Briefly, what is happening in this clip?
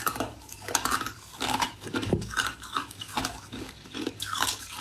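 Teeth biting and crunching into a large slab of hard ice, over and over, with sharp cracks as pieces break off and the crunch of chewing ice chips.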